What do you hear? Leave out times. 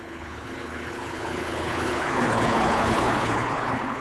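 A car passing by.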